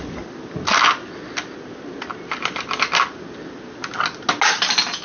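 Dry plastic clicks and clatter of a Lego-brick shotgun being handled and moved, with two sharper knocks, one about half a second in and a louder one near the end, and lighter clicks between.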